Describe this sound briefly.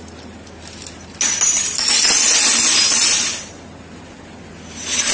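Metal crown bottle caps poured from cupped hands onto a tabletop.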